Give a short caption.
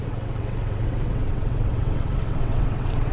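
Motorcycle engine running steadily while riding at cruising speed, under a constant rush of wind and road noise.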